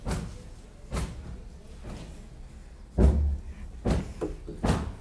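A series of sharp knocks and bumps, about six of them at uneven intervals. The loudest is a deep thud about three seconds in, and three more come close together near the end.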